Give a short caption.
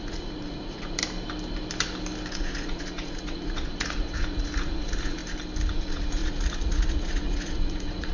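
Cables and a small plastic gauge housing being handled and pushed into place.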